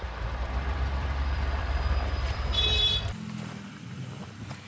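Steady low rumble of passing road traffic, with a short high-pitched beep about three seconds in. Right after the beep the rumble cuts off suddenly, leaving only faint background noise.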